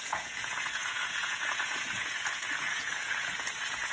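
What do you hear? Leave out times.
Rack of lamb searing in oil in a frying pan, sizzling steadily as it is turned with metal tongs.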